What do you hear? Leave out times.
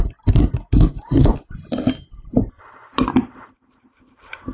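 Close-up food-preparation sounds.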